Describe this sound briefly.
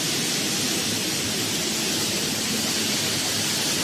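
Pine nut shelling machine running: a loud, steady rushing noise of the machine working, with no clear rhythm or change.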